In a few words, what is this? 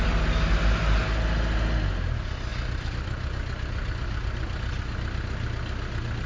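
heavy machinery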